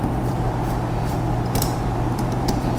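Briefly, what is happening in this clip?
Scattered small clicks and taps of carbon-fibre drone frame parts and a screwdriver being handled and fitted together.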